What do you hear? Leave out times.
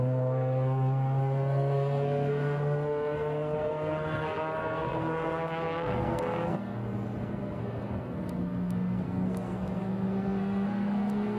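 Racing car engines running hard as several cars pass one after another on a circuit, their engine notes rising and falling through gear changes.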